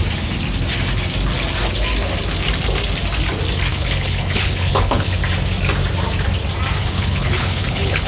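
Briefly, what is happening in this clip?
Pieces of tofu deep-frying in a pan of oil, already golden: a steady sizzle with scattered fine crackles.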